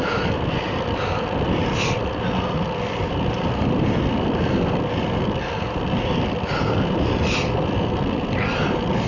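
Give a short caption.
Steady road, wind and engine noise from the moving vehicle that carries the camera, with a few brief knocks.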